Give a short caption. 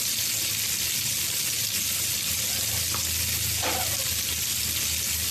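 Fish pieces deep-frying in hot oil in a wok.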